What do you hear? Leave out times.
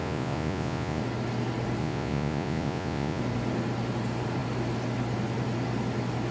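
A steady low mechanical hum with even background noise. There are a few faint ticks.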